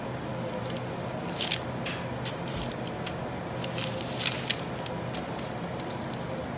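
Paper towel crinkling and rustling as it is pressed onto and lifted off oven-baked chicken wings with chopsticks, in a handful of short crackly bursts. A faint steady hum runs underneath.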